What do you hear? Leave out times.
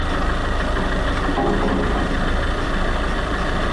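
Off-road 4x4's engine idling steadily, heard from inside the vehicle.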